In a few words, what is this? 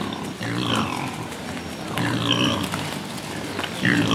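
hog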